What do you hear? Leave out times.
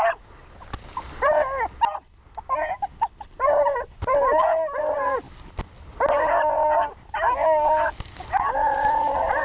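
Three beagles baying as they trail scent, their cries coming in quick overlapping runs, some short and some drawn out.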